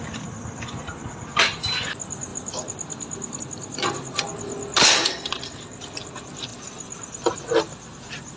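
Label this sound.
nail gun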